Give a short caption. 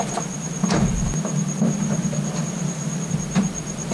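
Scattered plastic clicks and knocks as a Mitsubishi Mirage's front bumper cover is pushed back into place and its clips snapped in.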